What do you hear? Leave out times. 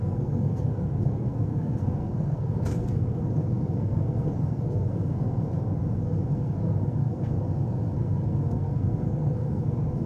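Steady cabin roar inside an Airbus A350-900 in flight: the deep, unchanging drone of its Rolls-Royce Trent XWB engines and rushing air, with a faint steady hum above it.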